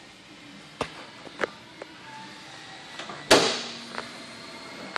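Several light clicks, then one loud clunk about three and a half seconds in with a short ring after it, as the hood of a 2013 Dodge Durango is unlatched and raised.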